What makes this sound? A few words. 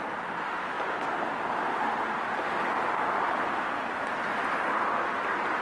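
subway train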